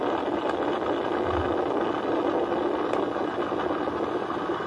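Artemis I Space Launch System rocket climbing off the pad with its four RS-25 core-stage engines and two solid rocket boosters firing: a steady, dense rush of exhaust noise with a few sharp crackles.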